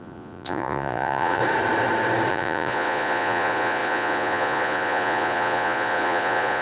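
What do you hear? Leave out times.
A few light clicks from the mill's handles.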